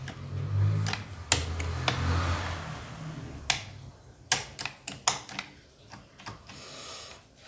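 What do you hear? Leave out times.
Irregular clicks and knocks of small plastic and metal parts being handled and snapped into place on a Stihl MS210 chainsaw during assembly.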